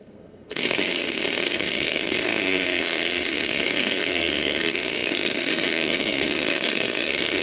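Wire-feed welder arc crackling steadily as a bead is run on the steel teeth and shanks of an excavator bucket, starting about half a second in and cutting off sharply just before the end.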